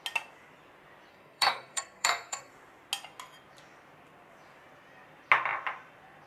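Metal spoon clinking against a glass bowl and glass dessert goblets while spooning mango purée: a few sharp, ringing clinks in clusters, the loudest a little after five seconds in.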